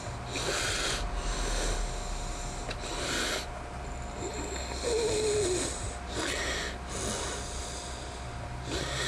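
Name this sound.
breathing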